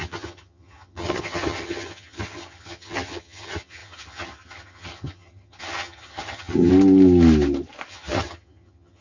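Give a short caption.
Thin plastic wrapping around a golf putter head crinkling and tearing as it is pulled and worked at by hand, in a string of short rustles and rips.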